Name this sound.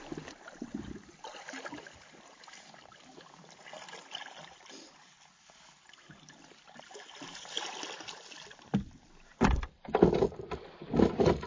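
water splashing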